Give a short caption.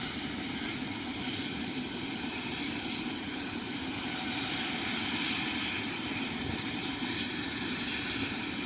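Devon Air Ambulance helicopter's turbine engine running with the aircraft on the ground before lift-off: a steady high whine made of several held tones over a lower hum, swelling a little a few times.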